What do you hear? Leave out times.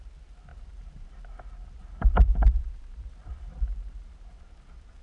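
Muffled low rumbling heard underwater through a camera's waterproof housing.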